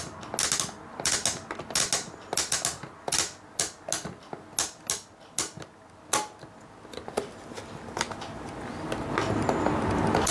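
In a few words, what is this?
alarm clock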